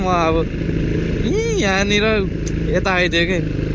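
Dirt bike engine running steadily while riding, with a man's voice talking over it in short bursts near the start, in the middle and a little after three seconds in.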